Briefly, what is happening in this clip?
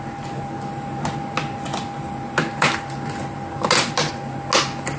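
Replacement HP Pavilion 15 laptop keyboard being pressed down across its surface to snap it into the deck, giving a dozen or so sharp, irregular clicks and snaps.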